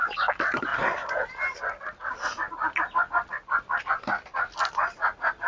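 Chicken clucking in a fast, even run of short notes, about five or six a second.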